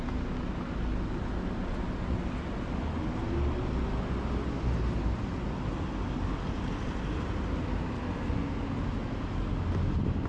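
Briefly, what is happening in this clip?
Street traffic in a city: a steady hum of engines with motor vehicles passing, a few of them louder for a moment.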